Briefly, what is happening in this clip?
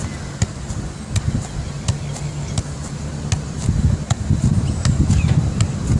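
A football being juggled.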